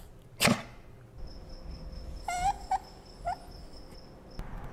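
Italian greyhound whimpering: a thin, steady high whine held for about three seconds, with a few short cries in the middle. A sharp knock about half a second in is the loudest sound.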